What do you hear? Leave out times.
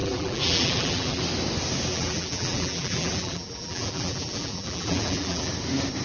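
TIG welding arc on an automatic linear seam welder, a steady high hiss as the torch welds a tank's sheet-metal seam.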